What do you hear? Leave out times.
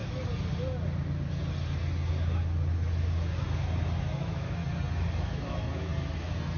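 Hammer drill boring overhead into the concrete-topped metal deck.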